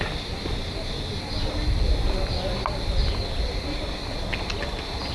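Outdoor village ambience: a steady high insect buzz under a low rumble, with one sharp click about two and a half seconds in and a few faint ticks.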